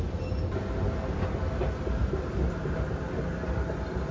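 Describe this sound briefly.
Escalator running: a steady mechanical rumble with a faint motor hum.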